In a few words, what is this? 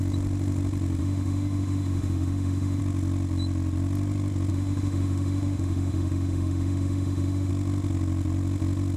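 motorcycle engine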